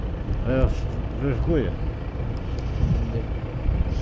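Steady low rumble of a vehicle engine idling, with a man's voice heard briefly twice in the first two seconds.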